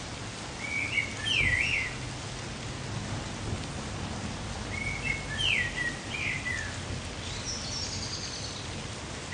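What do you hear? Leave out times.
Light rain falling steadily.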